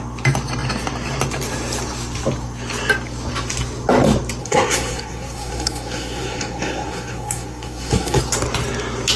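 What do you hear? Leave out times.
Baseball trading cards being handled at a table: scattered light clicks, taps and rustles.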